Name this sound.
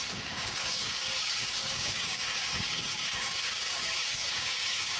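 steam locomotive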